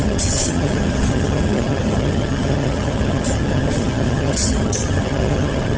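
Short metallic clicks and scrapes from handling a flaring tool's clamp bar, in two clusters: one near the start and one about halfway through. A steady low hum runs underneath.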